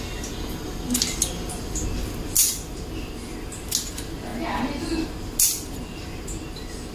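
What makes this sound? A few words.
scissors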